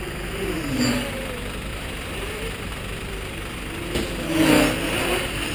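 Mini quadcopter's electric motors and propellers buzzing, the pitch wavering up and down as the throttle changes, with a louder swell about four and a half seconds in.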